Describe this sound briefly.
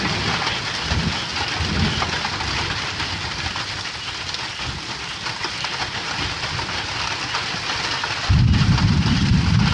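Rain falling steadily on a tin roof.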